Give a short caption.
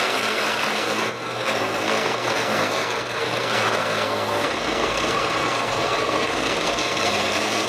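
Benchtop drill press running with a steady motor hum, its bit boring holes into a clamped wooden block.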